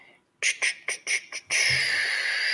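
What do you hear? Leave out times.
A man breathing close to a microphone.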